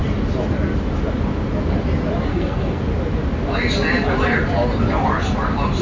East Hollywood, Los Angeles, Kalifornien, USA - LA - underground train ride
LA - underground train ride, red line to union station, passengers talking, announcements, doors opening and closing;
CA, USA